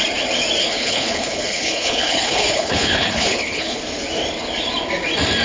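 Radio-controlled off-road race cars running on a clay track: a steady mechanical racing noise, with low thumps about two and a half seconds in and again near the end.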